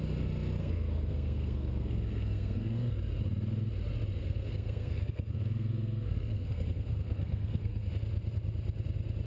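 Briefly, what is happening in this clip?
ATV engine heard close up from a camera on the machine, running and revving up and down repeatedly as it is ridden, with a few sharp knocks as it goes over loose rocks.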